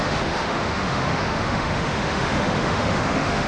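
Steady, even rush of sea surf washing over a rocky shore, mixed with wind.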